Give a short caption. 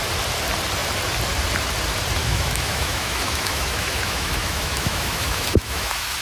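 Heavy rain falling steadily, an even hiss of rain on surfaces.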